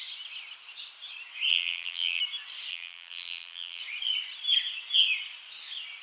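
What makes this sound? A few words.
bird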